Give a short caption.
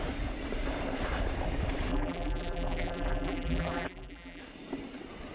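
Mountain bike riding fast downhill on a dirt and gravel road: loud wind buffeting on the bike-mounted camera's microphone over tyre rumble, with a steady low hum.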